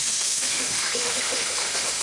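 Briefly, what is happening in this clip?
Tap water running into a stainless steel sink as a glass coffee-maker carafe is rinsed and filled under it, with water pouring back out of the glass.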